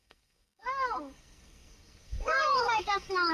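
A child's high-pitched voice: a single call that rises and falls about half a second in, then a quick run of excited words or calls near the end.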